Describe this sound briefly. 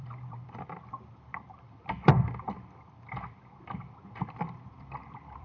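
Irregular knocks and splashes on a plastic sit-on-top kayak's hull as it drifts, with water lapping and a steady low hum underneath.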